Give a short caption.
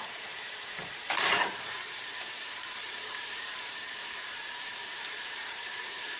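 Minced garlic sizzling gently in olive oil in a nonstick frying pan, a steady hiss as the pan is shaken to move the garlic around.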